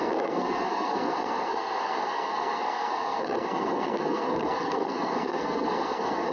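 R62A subway train pulling away along an elevated steel structure: a steady, noisy rumble of wheels on the rails with a few faint clicks.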